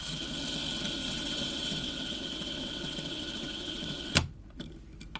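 Plastic simple dimple fidget spinner whirring steadily as it spins flat on a tabletop, its steady hum ending in a sharp click about four seconds in, followed by a couple of faint ticks.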